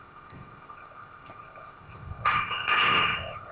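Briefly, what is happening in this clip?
Mash dal simmering in a pot: faint bubbling over a faint steady high tone.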